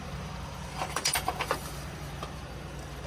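A cargo strap's metal end fitting clinking as it is worked free of the E-track rail in a trailer wall: a quick cluster of sharp metallic clicks about a second in, and a couple of lone clicks later. A steady low engine rumble runs underneath.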